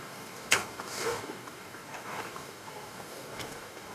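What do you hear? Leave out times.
Hand-eating sounds of rice and mustard greens: faint clicks and soft squishes as fingers mix the food on the plate.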